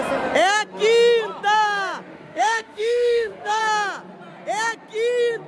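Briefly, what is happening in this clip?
Arena crowd chatter.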